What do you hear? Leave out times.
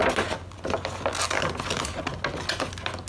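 Wooden chopsticks stirring instant ramen noodles in a plastic tub of hot water, scraping and clicking against the tub, with crinkles from a handled seasoning packet. The sounds come irregularly.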